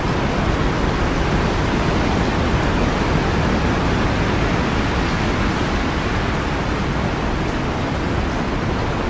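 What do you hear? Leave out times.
Heavy rain falling steadily, an even hiss with no break or change.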